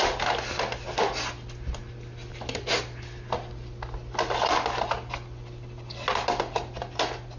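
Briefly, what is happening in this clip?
A plastic dog puzzle toy clattering as a dog noses and pushes its lids, sliders and blocks: irregular clicks and short rattling knocks with pauses between.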